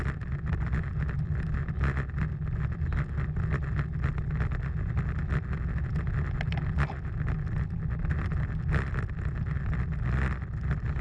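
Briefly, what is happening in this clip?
Wind buffeting the microphone of a camera moving along a road: a steady low rumble with frequent small crackles.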